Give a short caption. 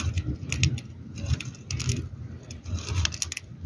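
Budgerigar pecking at a millet spray, cracking and husking the seeds with its beak: a run of quick, irregular dry clicks and small rustles, over a low steady hum.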